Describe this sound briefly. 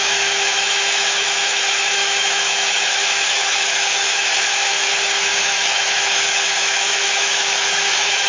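High-speed spindle of a CNC engraving machine running steadily with a 60° engraving cutter as it engraves lettering: a constant whine in several steady tones over an even hiss.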